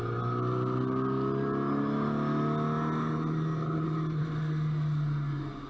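A car's engine heard from on board, accelerating along the track, its pitch climbing slowly and steadily through one gear, then easing off near the end as the driver lifts.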